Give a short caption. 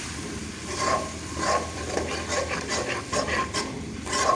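A long metal spatula scrapes and stirs onions and spice paste frying in hot oil in a large metal pan, with a steady sizzle underneath.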